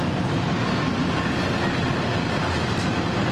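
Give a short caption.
Diesel freight train passing close by.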